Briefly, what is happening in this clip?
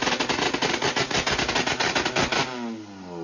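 Small van's turbocharged engine revving hard through a burnout with a rapid stuttering pulse.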